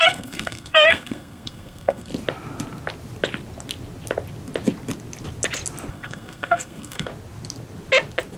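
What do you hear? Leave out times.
Very young kitten suckling at a nursing bottle: soft wet clicking and smacking sounds throughout, with five short high mews.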